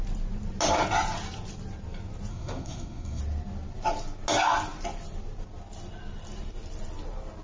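A metal spoon scrapes cooked paneer bhurji out of a non-stick pan and clinks against a steel serving dish. Two sharp clatters stand out, about half a second in and just under four and a half seconds in.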